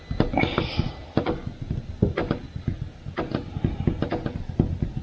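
An irregular run of quick knocks and bumps, several a second, with a short rustle about a second in.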